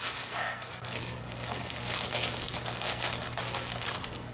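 Crinkle-film plastic inside a handmade fabric cat toy crinkling in quick, irregular rustles as cats bite and kick at it, over a low steady hum.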